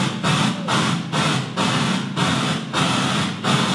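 PA sound system glitching: loud static hiss through the speakers, pulsing about twice a second, which cuts off suddenly near the end. It comes from the microphone having been switched off, which the crew blames for the trouble.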